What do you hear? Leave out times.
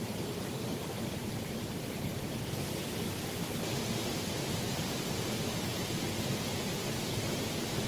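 Small rocky stream flowing, a steady rushing of water.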